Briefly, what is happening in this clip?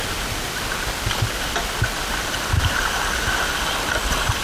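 Oars working the water as a rowing crew spins the boat: faint splashing and swishing around the hull, with scattered low knocks.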